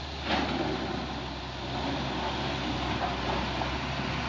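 Hitachi EX400 hydraulic excavator's diesel engine running steadily as its bucket works in marble rubble, with one short sharp crunch of rock about half a second in.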